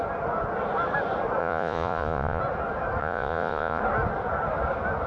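A large flock of waterfowl honking, many calls overlapping into a steady din.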